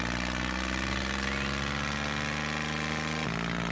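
Recorded tractor engine sound running steadily, its note changing abruptly about three and a half seconds in.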